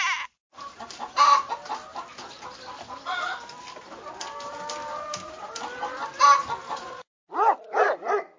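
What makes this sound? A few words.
chickens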